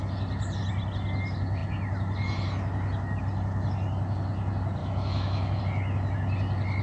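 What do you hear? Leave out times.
Small birds chirping and calling on and off, over a steady low hum that grows slowly louder.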